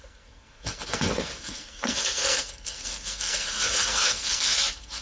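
Plastic wrapping crinkling and rustling as a vacuum cleaner accessory is unwrapped by hand, with a sharp tap about one and a half seconds in.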